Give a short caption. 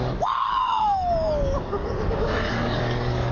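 Wind buffeting and road noise on a camera mounted outside a moving diesel pickup truck.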